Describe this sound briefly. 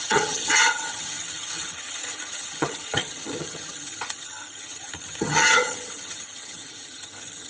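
Birria tacos sizzling in oil on a Blackstone flat-top griddle, a steady hiss.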